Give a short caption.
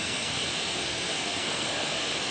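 A bang fai saen, a large black-powder festival rocket, igniting and launching from its tower.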